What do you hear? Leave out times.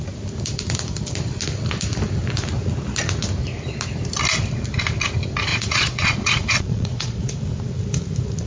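Small campfire of dry twigs and lichen crackling, with irregular sharp pops and snaps.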